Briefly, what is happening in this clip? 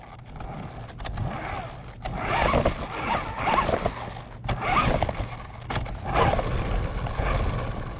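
RC car driving, heard from a camera mounted on the car: its motor whines, rising and falling in pitch with the throttle, over the rumble and scrape of the wheels and chassis on the ground.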